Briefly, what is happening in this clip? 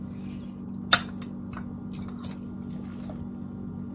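Occasional sharp clinks of cutlery and dishes during a meal over a steady low hum.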